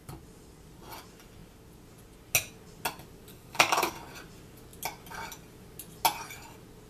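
Cutlery clinking and scraping against plates as people eat. There are about ten sharp, irregular clinks, and the loudest is a cluster about three and a half seconds in.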